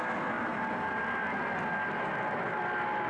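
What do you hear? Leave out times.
Twin Rolls-Royce Trent engines of a Boeing 777 at climb power just after takeoff: a loud, steady jet noise with whining fan tones that glide down in pitch as the airliner passes.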